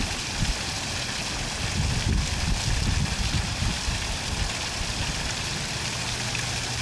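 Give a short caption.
Several small artificial waterfalls spilling over a rock wall into a shallow pond: a steady splashing hiss of falling water.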